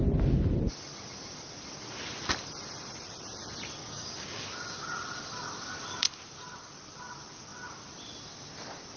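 A deep soundtrack rumble that cuts off abruptly about half a second in, then quiet background ambience with a faint steady high hiss and two soft clicks.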